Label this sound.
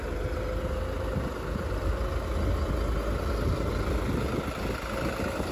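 tractor engine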